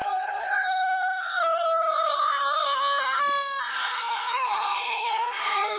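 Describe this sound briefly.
Siren of a 2015 E-One Quest 100-foot rear-mount aerial ladder fire truck running on a call.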